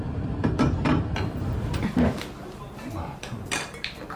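Sharp clinks and knocks of a glass pot lid on a metal pan, over a low steady rumble that cuts out about two seconds in, then more tableware clicks and knocks.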